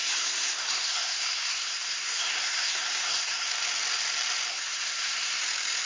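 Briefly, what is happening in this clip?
Meccano model Stothert & Pitt quarry crane's gear train and drive running, a steady mechanical whir with a high steady whine over it.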